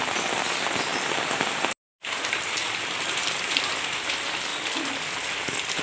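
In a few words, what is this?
rain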